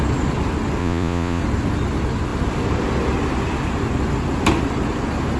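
Steady low rumble of a city bus idling at the stop. About four and a half seconds in comes one sharp clack as the driver handles the bus's fold-out wheelchair ramp.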